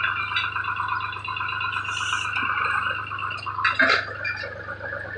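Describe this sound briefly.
Tractor-mounted backhoe digging: the tractor engine runs steadily under a high whine from the hydraulics that shifts in pitch as the controls are worked.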